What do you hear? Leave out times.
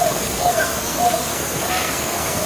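Young laughing kookaburra making its soft gurgling call, the weird noise of a hungry baby kookaburra.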